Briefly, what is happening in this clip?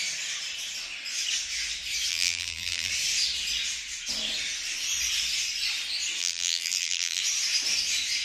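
Budgerigar chatter: a continuous, busy high warbling of chirps and twitters with no breaks.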